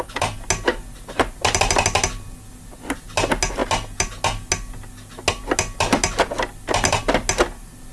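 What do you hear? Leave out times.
Telegraph key being tapped out in Morse code: irregular runs of sharp clicks from the steel lever striking its contact, grouped into letters with short pauses between them.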